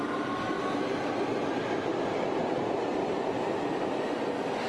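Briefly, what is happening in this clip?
London Underground 2009 Stock train departing.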